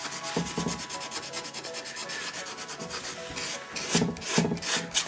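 Sandpaper rubbed by hand over carved wood: short back-and-forth scratching strokes, growing louder and sharper in the last second and a half.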